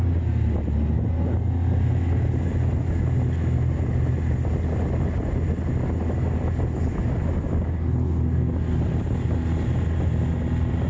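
Snowmobile engine running steadily at cruising speed: a loud, even low drone, with the rush of the machine moving over the snow heard from the seat.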